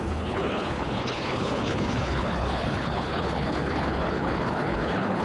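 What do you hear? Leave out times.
Steady city road-traffic noise at a busy intersection.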